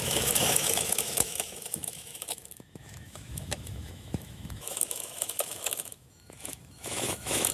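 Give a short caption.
A homemade RC rock crawler towing a plastic sled loaded with two children over asphalt.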